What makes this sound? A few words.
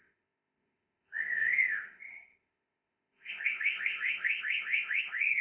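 parrot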